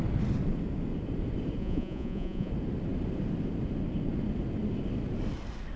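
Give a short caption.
Wind from a paraglider's flight buffeting an action camera's microphone as a steady, low rumbling rush.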